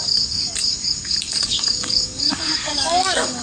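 Steady high-pitched chorus of insects such as crickets, with a faint voice near the end.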